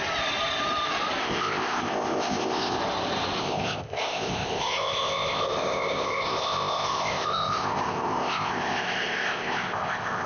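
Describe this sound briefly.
Electric drive motors and gearboxes of a 1/6 scale remote-control M5 Stuart tank whining under the clatter of its tracks as it drives and turns. The whine wavers up and down in pitch, and the sound briefly cuts out a few times.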